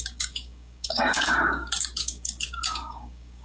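Computer keyboard keys clicking irregularly as a couple of words are typed, quiet throughout, with a brief louder noise about halfway through.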